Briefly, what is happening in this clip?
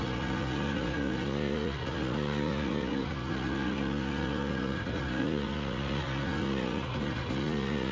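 Husqvarna TE 300i two-stroke enduro motorcycle engine under constant throttle changes on rough singletrack.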